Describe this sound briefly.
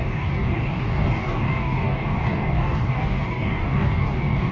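Steady wind noise rushing over a bicycle-mounted camera's microphone as a road bike rides fast downhill.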